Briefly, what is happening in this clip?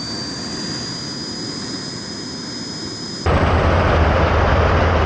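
Kerosene-burning micro gas turbine (model jet engine) running on a static test: a high whine climbs slowly in pitch over a steady rushing roar.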